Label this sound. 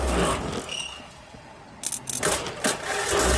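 truck engine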